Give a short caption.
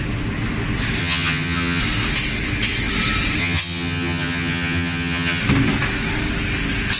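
CNC six-sided panel drilling machine (Leabon SG 612J) running, with a steady hum, several short hisses of air and a few sharp clicks.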